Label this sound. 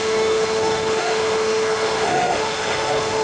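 vacuum cleaner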